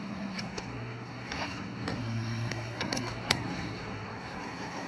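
Plastic garden-hose snap fittings and a water filter cartridge clicking and knocking as they are handled and pushed together, several separate clicks with the sharpest about three and a half seconds in. Under them runs the steady low hum of an engine.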